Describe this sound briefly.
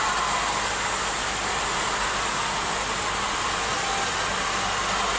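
Band sawmill running and sawing a log.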